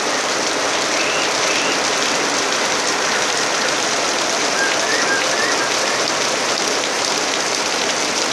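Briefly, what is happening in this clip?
Steady rain falling on garden foliage and ground, an even hiss that holds without a break.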